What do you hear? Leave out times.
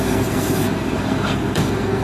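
Steady hum of kitchen machinery, with a handful of sharp clicks as a metal bench scraper and icing spatula work buttercream on a metal cake turntable.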